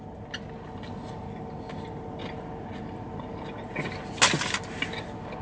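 A person chewing a mouthful of a chicken and coleslaw tortilla wrap, with quiet mouth sounds and a few faint clicks over a faint steady hum. There is a short, louder noise about four and a half seconds in.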